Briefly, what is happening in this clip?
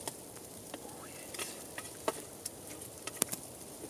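A spoon scooping, scraping and knocking in a stainless steel cooking pot, serving stewed potatoes and sausage into a bowl.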